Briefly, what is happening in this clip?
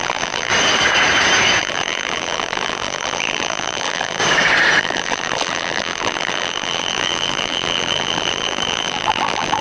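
Tropical rainforest ambience: steady, high-pitched insect trilling at several pitches, with short bird calls scattered over it.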